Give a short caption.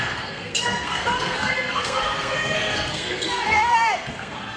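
Basketball game in play in an echoing gymnasium: the ball bouncing on the hardwood court, sneakers squeaking in short high chirps, and players and spectators shouting throughout.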